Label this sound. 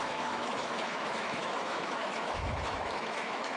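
applause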